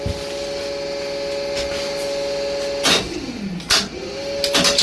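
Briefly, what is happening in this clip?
LDH1250 diesel-hydraulic locomotive engine start-up heard from the cab.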